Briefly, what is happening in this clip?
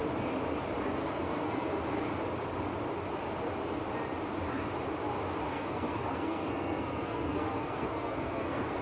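Steady running noise inside an MTR M-Train metro car travelling at speed through a tunnel: a loud, even rumble and rush of wheels and motors.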